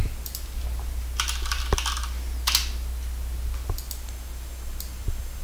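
Scattered clicks from a computer keyboard and mouse, with a short run of keystrokes about one and a half seconds in, over a faint low hum.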